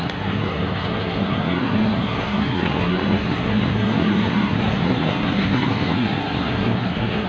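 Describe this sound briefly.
Steady road traffic noise from cars, jeepneys, vans and motorcycles on a busy road.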